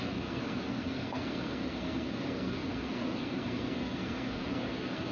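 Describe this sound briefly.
Steady mechanical hum with an even hiss from running equipment.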